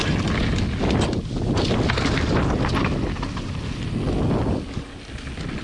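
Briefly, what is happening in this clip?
Wind buffeting the microphone: a loud, uneven rumble that surges and eases several times.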